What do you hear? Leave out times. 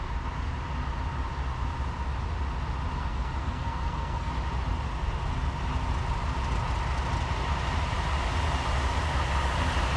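Norfolk Southern diesel freight locomotive hauling autorack cars, its engine droning steadily.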